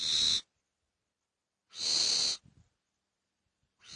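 Three short, harsh, hissing screeches of an animal call, about two seconds apart; the last is weaker.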